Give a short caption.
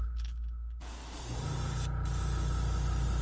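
Airbrush spraying gold paint at turned-down air pressure in short repeated passes.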